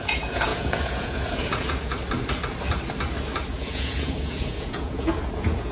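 A few light clinks and clicks of kitchen utensils against cookware, the sharpest two about half a second in, then scattered fainter ticks over a low steady background.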